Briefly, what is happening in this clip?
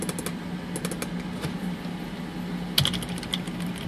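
Computer keyboard keys clicking in several short bursts of typing.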